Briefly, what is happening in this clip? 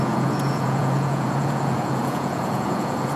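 Crickets chirping in a steady high-pitched trill.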